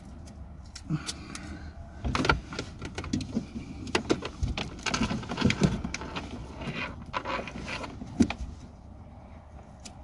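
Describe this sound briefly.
Hands taping the dash cam power cable to the car's existing wiring loom with cloth harness tape: irregular rustling, crackling and light clicks from the tape, cables and plastic trim, with short pauses.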